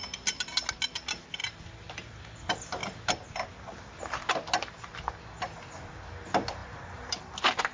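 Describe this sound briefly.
Irregular metallic clicks and clinks from a socket wrench with a steel pipe slipped over its handle as a breaker bar, worked back and forth on a rust-seized tailgate hinge bolt.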